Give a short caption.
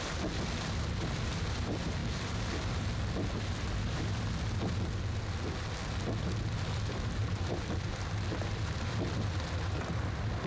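Heavy rain pouring steadily, a dense hiss with a strong low rumble underneath.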